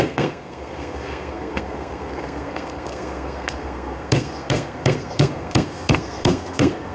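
Metal meat tenderizer mallet pounding raw meat slices flat on a wooden cutting board, about three blows a second. A short run of blows opens, then a pause of about four seconds, then another run of about nine blows.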